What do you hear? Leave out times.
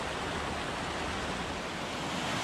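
Small mountain-stream waterfall.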